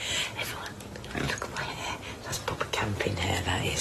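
Whispered speech that turns into a low speaking voice about three seconds in.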